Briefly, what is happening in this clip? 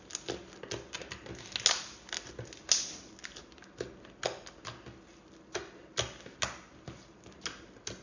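Glossy slime being squished, stretched and pressed by hand, giving sharp sticky clicks and pops.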